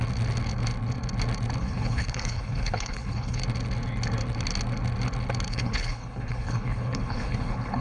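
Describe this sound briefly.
Wind rushing over the microphone of a bicycle-mounted camera riding at race speed, with a steady low road rumble and frequent small rattles and clicks from bumps in the pavement.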